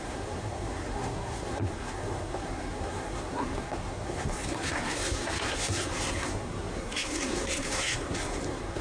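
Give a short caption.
Scattered sharp clicks and short scratchy strokes as a Parker Jotter stainless steel ballpoint pen is handled and its tip drawn across a sheet of paper.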